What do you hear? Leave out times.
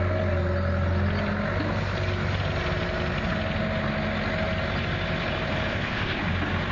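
Diesel engines running steadily.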